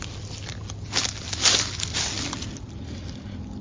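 Dry fallen leaves crunching and rustling underfoot, in irregular crackling bursts that are loudest between about one and two seconds in.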